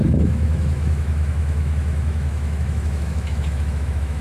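Heavy machine engine idling with a steady low hum, with some rougher rumbling in the first half second.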